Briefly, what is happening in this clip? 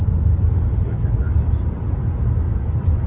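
Steady low road rumble inside a moving car's cabin.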